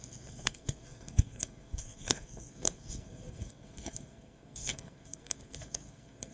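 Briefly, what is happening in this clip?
Thin clear plastic card sleeves crinkling as trading cards are slid into them one after another, with many small sharp clicks and taps of card and plastic edges.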